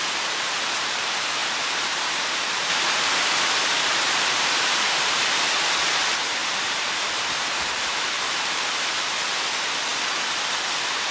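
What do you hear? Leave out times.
Steady rain, an even, dense hiss with no single drops standing out.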